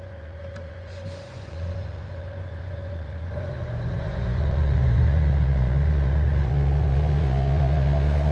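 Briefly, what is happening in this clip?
KiHa 110 series diesel railcar idling at the platform.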